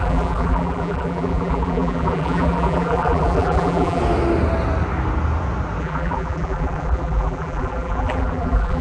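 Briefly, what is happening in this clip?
Highway traffic going by close at hand. A flatbed semi-truck passes and recedes, its tyre and engine noise fading with a slowly falling whine. The traffic noise dips.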